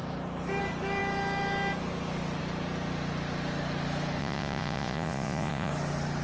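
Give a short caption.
A steady low engine-like hum.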